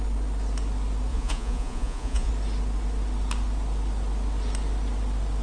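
A handful of sharp, scattered computer mouse clicks, a second or more apart, over a steady low hum.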